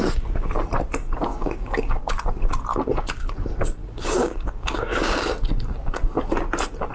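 Close-miked eating: a person biting and tearing tender stewed lamb rib meat off the bone, with wet chewing and a dense run of mouth clicks and smacks.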